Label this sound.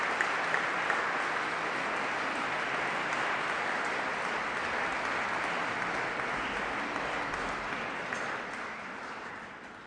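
audience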